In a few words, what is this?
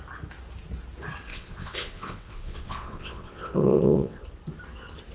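dog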